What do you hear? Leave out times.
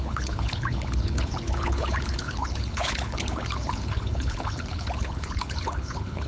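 A dense school of fish churning at the water surface.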